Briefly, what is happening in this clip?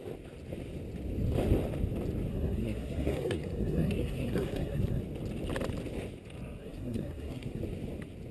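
Skis sliding and scraping over snow on a downhill run, with wind rumbling over the microphone.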